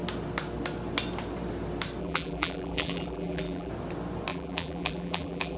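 Light hand-hammer blows, a small cross-peen hammer striking hot steel on an anvil, about three a second, with a pause a little past halfway before they resume. The blows are peening and squaring up a freshly forge-welded tee joint. A steady low hum runs underneath.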